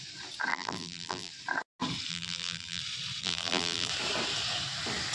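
Garlic being crushed on a flat grinding stone (sil-nora), the stone roller scraping back and forth in quick strokes. After a sudden cut about one and a half seconds in, diced potatoes and pointed gourd fry in oil in a wok with a steady sizzle while a spatula stirs them.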